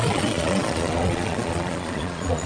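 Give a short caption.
Street traffic: a car and motorcycles running as they pass through an intersection.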